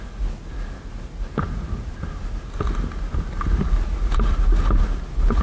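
Footsteps crunching over dry cut branches and brush: a series of uneven cracks and thuds, loudest about four and a half seconds in.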